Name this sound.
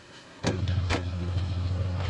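vehicle engine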